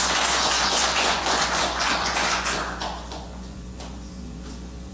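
Small audience applauding with individually audible claps, thinning out and dying away about three seconds in.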